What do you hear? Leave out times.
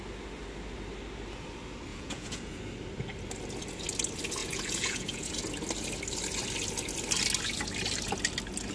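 Water running from a small chrome wall tap and splashing over a hand being washed.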